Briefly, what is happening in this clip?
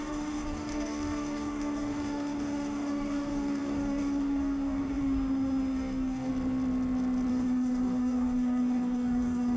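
2021 Kawasaki Ninja ZX-6R's 636 cc inline-four on its stock exhaust, running steadily at highway cruise. Its note slowly drops in pitch as the engine speed eases off.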